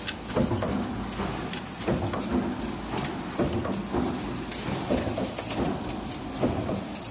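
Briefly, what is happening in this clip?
Cabinet-hinge-making machines running.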